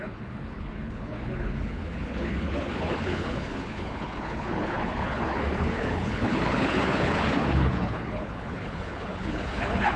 Recording in front of Laverys Bar, security guard controlling the queue of people entering the bar, security taking the temperature of people before entering, passerby, chatter, opening and closing of the bar doors. This is a day before Lockdown 2 in Belfast.